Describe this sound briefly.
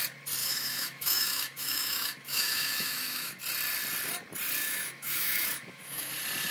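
Lathe gouge cutting into a large spinning redwood block: a continuous scraping hiss of wood being shaved away, broken by frequent brief gaps, over a faint steady hum from the lathe.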